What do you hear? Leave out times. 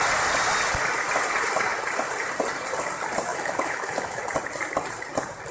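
Large audience applauding in a big hall.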